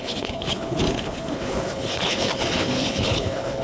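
Handling noise from a clip-on lavalier microphone being fiddled with and refitted after it fell to the floor: scattered clicks and rustling, with a faint steady hum underneath.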